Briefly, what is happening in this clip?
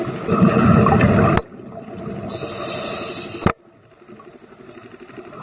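A scuba diver breathing through a regulator underwater.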